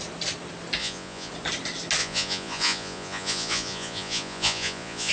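Scattered light clicks and scratches, irregular and unevenly spaced, the sharpest about three seconds in: handling noise as a small kitten is held and given eye drops.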